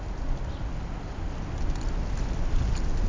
Tempelhofer Feld, Berlin, Deutschland - wind in poplar trees
Winter day, place revisited
(SD702, DPA4060)
Berlin, Germany, 28 February 2020